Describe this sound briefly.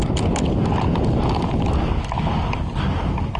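Footsteps on wet grass, with kit rattling, over a steady rumble of wind and movement on a body-worn camera.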